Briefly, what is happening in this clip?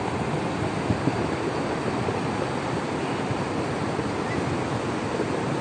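Muddy floodwater rushing down a wide riverbed in a flash flood, a steady, unbroken rushing noise.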